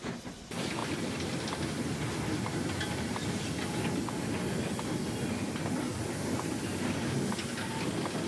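Steam locomotive working: quick rhythmic exhaust beats, about four a second. After about a second the sound changes suddenly to a steady rumble of the engine and wagons rolling, with scattered clicks and clanks from the rails.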